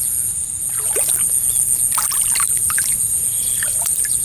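Shallow water splashing and dripping around a gill net with a snake tangled in it, a few short sharp splashes about two seconds in and another near the end, over a steady high-pitched hiss.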